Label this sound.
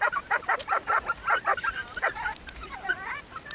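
sled dogs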